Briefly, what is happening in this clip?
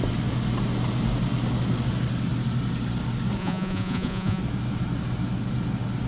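Catfish nuggets deep-frying in vegetable oil at about 350 °F in a Dutch oven: a steady sizzle over a constant low hum, with a few light clicks as a spoon works in the pot.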